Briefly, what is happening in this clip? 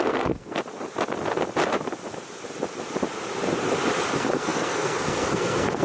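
Strong typhoon wind buffeting the microphone over heavy surf breaking against the breakwater.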